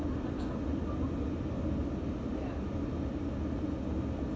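Steady low rumble of a passenger train running, heard from inside the carriage, with a couple of faint ticks.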